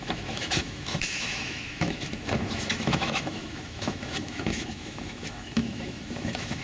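Plastic clicks and rubbing as a fog-light surround panel with built-in LED lights is handled and pressed into a car's front bumper, with one sharp click about a second in and a few lighter clicks after.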